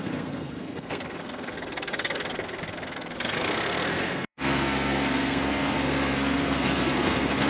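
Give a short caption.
Compact tractor engine running as the tractor drives.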